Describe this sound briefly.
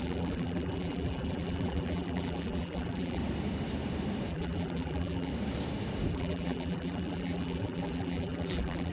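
Airbus A380 passenger cabin noise while taxiing: a steady low rumble of the idling engines and rolling gear, with a few faint knocks.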